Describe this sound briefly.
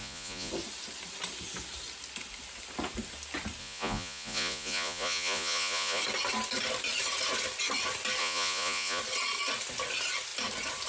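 Garlic and onion sizzling in oil in a stainless steel frying pan while a metal slotted spatula stirs, scraping and clacking against the pan. The sizzle is steady.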